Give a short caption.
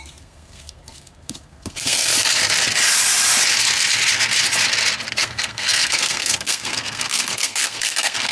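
A metal fork clinking and scraping against a ceramic bowl as boiled eggs are mashed with mayonnaise.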